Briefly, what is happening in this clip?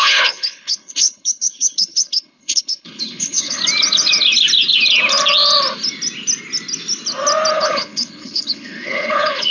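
Several wild birds calling and singing, with fast high trills and repeated lower whistled notes over a steady background hiss.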